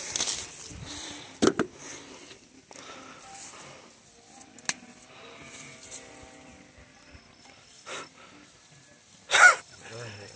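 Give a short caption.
Leaves and branches of a lime tree rustling, with scattered twig snaps and clicks, as limes are picked by hand.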